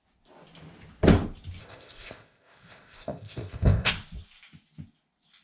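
Knocks and thumps of a bedroom door and people moving about: a sharp bang about a second in, then a run of thuds and scuffling about three to four seconds in.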